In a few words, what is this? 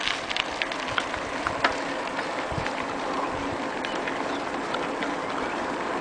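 bicycle riding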